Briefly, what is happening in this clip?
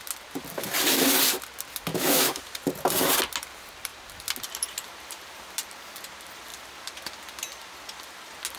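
Snow being scraped and swept off a wooden tabletop with a hand tool, in a string of swishing strokes for much of the time.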